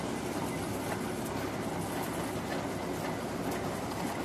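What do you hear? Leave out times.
Truck-mounted borewell drilling rig running steadily while drilling a tubewell, with drilling mud being circulated out of the hole.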